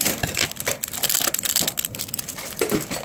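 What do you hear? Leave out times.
Small clear plastic packets crinkling and rustling as they are picked up and sorted by hand, with irregular light crackles and taps on the table.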